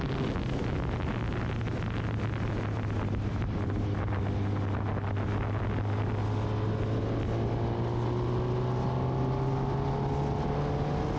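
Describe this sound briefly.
Kawasaki Ninja ZX-10R's inline-four engine running under way.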